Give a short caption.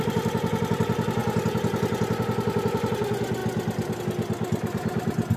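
Small engine of a motorized outrigger pumpboat running steadily.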